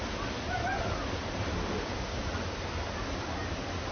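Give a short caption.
Floodwater from a flash flood rushing through a street, a loud steady noise of fast-moving muddy water.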